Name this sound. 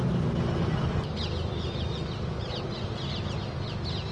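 car engine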